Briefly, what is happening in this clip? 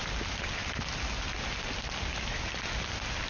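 Gentle rain falling steadily, a continuous hiss with many separate drop hits scattered through it.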